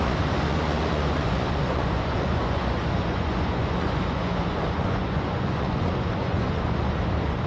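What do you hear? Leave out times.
Loud wind noise buffeting a GoPro's microphone while riding, with a low steady drone underneath.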